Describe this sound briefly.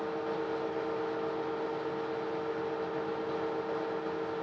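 Monarch metal lathe running steadily, its spinning three-jaw chuck and drive giving a constant whine of several tones, while a metal slug is faced and turned down.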